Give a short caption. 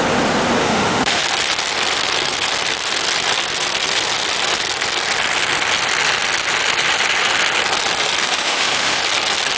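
Heavy rain pelting a car's windshield and roof, heard from inside the car as a dense, steady hiss.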